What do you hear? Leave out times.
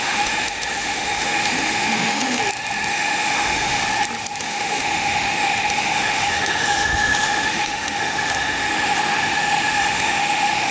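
Maida paratha frying in ghee on a hot iron tawa: a steady sizzling with fine crackling, over a steady high hum.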